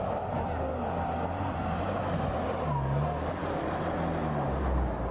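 UAZ off-road vehicle's engine running under load as it climbs through grass, coming close near the end.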